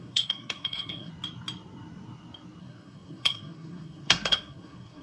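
Steel spoon clinking against a small glass tumbler while pressing crushed Oreo biscuit mixture down into a layer: irregular light clinks with a brief ringing tone, in two clusters with a pause between them.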